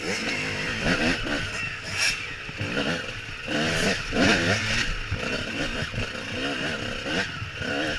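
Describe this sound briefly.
Dirt bike engine heard from the rider's helmet, revving up and down again and again as the throttle is worked over rough trail.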